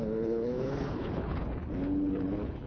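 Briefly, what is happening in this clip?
Beta RR 300 two-stroke enduro engine, heard from the bike while riding, revving up and down on the throttle.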